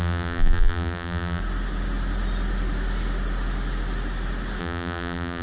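Tractor-powered straw blower running steadily, its engine and blower fan making a constant low hum as it blows bedding straw across the pen.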